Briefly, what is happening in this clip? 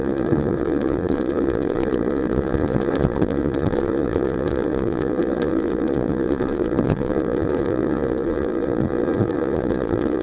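Steady, muffled rush of wind over the camera's microphone, mixed with tyre and road noise from a road bike moving at about 40 km/h. A few brief sharp clicks stand out over the rush.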